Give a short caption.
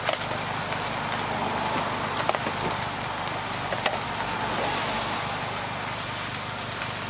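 Beaten egg sizzling on a flat-top street-food griddle over a steady low hum.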